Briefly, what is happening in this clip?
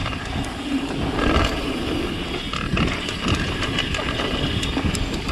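Mountain bike riding noise: wind rumbling on the camera's microphone, tyres rolling over packed dirt, and frequent clicks and rattles from the bike over bumps and jumps.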